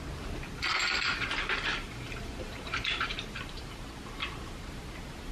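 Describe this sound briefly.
Ice cubes clinking and rattling in a drinking glass as it is lifted and drunk from.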